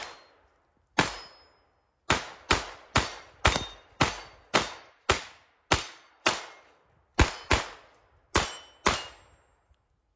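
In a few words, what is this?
pistol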